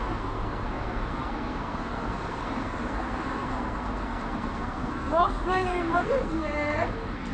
Sound effects > Vehicles
Traffic outside of window
An old recording of traffic/ambience outside my bedroom window. I don't live there anymore, thankfully. The street was always quite noisy. Recorded with a Zoom H1.
car, cars, city, noise, road, street, traffic